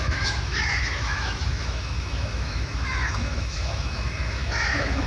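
A bird calling outside, a few short calls spaced irregularly, over a low steady hum.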